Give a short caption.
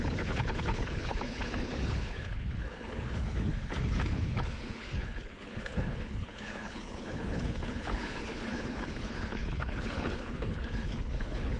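Mountain bike riding fast down a rough dirt trail: wind on the microphone and tyre rumble over the ground, with rattling clatter from the bike over the bumps.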